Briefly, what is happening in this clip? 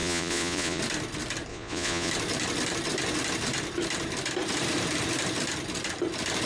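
Curved-needle stitching machine running in fast, even strokes as it sews a new midsole onto a boot, stopping briefly a few times.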